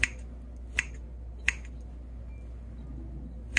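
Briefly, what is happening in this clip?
Kitchen scissors snipping boiled pork and softened dried pollack into small pieces.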